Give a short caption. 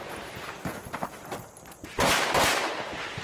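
Rapid pistol fire from a compensated Open-division race gun.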